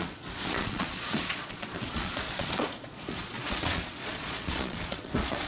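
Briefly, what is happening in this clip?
Cardboard box being unpacked: cardboard rustling and scraping as an inner carton is slid out.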